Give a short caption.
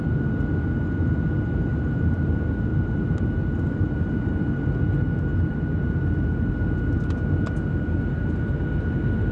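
Jet airliner cabin noise while descending: the steady rush of engines and airflow heard from inside the cabin, with a constant high whine over it.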